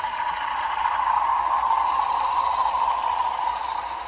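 00 gauge model diesel train running past on the layout's track: a steady whirring rumble of wheels and motor that grows louder as it nears, peaks about one and a half seconds in, then fades as it moves away.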